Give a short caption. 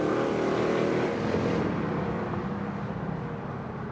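Street cars drag racing, engines at full throttle as they launch and accelerate hard down the strip. Each engine's pitch climbs, drops back at a gear change and climbs again.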